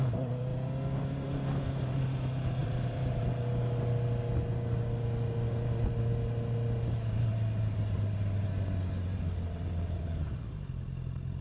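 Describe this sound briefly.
Honda CBR650R's inline-four engine running under way.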